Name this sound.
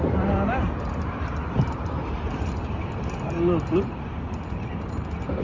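voice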